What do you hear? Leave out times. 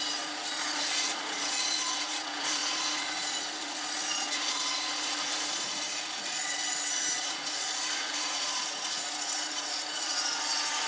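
Band saw running, its blade cutting curved shapes out of wooden boards: a steady motor hum under a rasping cutting noise that swells and eases as the wood is fed through.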